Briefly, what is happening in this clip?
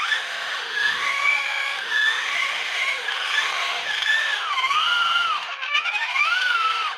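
Hand-cranked geared DC motor, salvaged from a children's ride-on toy and working as a generator, whining through its gear train as it is turned by hand to charge a phone, the pitch wavering up and down with the cranking speed.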